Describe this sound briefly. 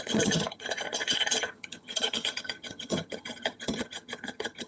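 Small brass and steel ignition-point parts of a Maytag Multi-Motor clinking, rattling and scraping against the aluminium flywheel plate as they are fitted by hand, and a screwdriver scraping as it turns a screw.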